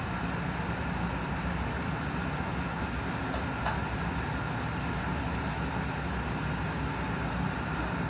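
Steady low mechanical hum, with a faint snip or two from grooming shears about three and a half seconds in.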